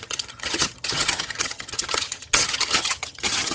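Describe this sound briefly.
Clear plastic bags crinkling and rustling as they are handled and opened, with light clicks of hard plastic playset pieces.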